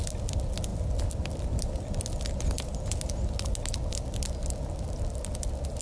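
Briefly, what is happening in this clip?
Wood fire crackling, with frequent irregular sharp pops over a low steady rumble.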